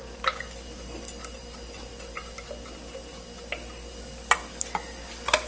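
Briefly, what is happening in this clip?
Olive oil being poured from a bottle into an aluminium pot: faint, scattered ticks and clicks.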